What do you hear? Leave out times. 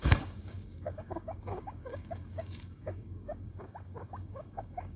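Natal spurfowl and a hornbill pecking seed from a plastic bottle feeder: a busy, irregular run of light taps and rustles.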